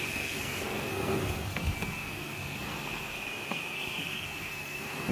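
Steady mechanical running noise with an even high whine over a low rumble, with a couple of light knocks, one about two seconds in and one near the end.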